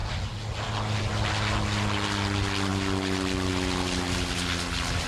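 Cessna Grand Caravan's PT6A turboprop and propeller passing close by on landing. It is a steady hum that grows louder from about half a second in, its pitch sliding slightly lower, with a brief thump near the end.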